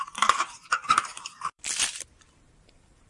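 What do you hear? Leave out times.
Close-miked ASMR mouth sounds.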